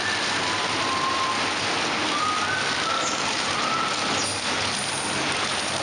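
Wafer flow-wrapping machine running: a steady mechanical hiss and rattle, with a few short high squeaks over it.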